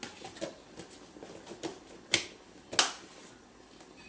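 A metal spoon clinking and tapping against glass dishes while corn is served: a few light taps, then two sharper clinks a little past the middle.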